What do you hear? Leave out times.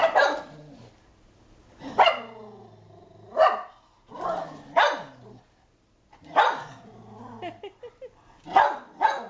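A Shetland sheepdog barking in repeated bursts of two or three sharp barks, with short pauses between: herding barks aimed at a logo moving across a TV screen.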